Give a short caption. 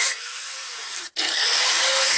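Angle grinder with a thin abrasive cutoff disc cutting 1/16-inch stainless steel sheet, giving a loud, steady, high-pitched grinding hiss.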